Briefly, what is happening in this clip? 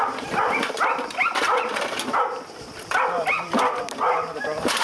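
Empty plastic bottles crackling and crunching as several puppies bite, shake and tug at them.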